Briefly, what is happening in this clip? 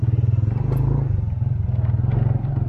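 Motorcycle engine running at a steady speed, a low even drone.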